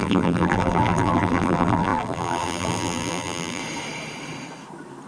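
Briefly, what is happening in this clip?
Scuba diver breathing through a regulator underwater.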